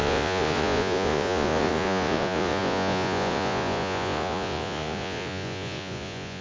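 A three-trailer road train passing on a wet highway: the hiss of tyre spray and the truck's running noise are loudest about a second in, then fade steadily as it drives away.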